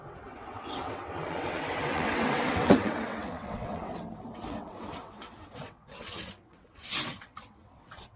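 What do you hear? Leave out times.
Deflated vinyl inflatable being pulled from its bag and unrolled on asphalt: rustling, crinkling and scraping of the fabric with many small knocks from handling.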